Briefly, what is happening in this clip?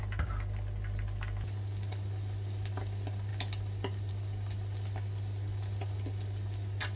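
Whitebait fritter batter frying in hot oil in a frying pan.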